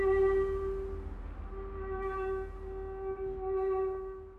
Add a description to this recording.
Outdoor at the railway tracks nearby the main station during the documenta 13. The sound of a sound installation by Susan Philipsz accompanied by the sounds of incoming trains. soundmap d - social ambiences, art places and topographic field recordings